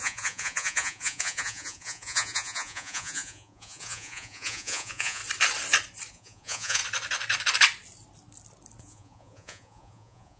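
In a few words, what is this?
scratching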